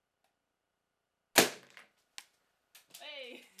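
A rubber balloon bursting with one loud pop about one and a half seconds in, struck by an airsoft pellet, followed by a small tick. A girl's voice hums near the end.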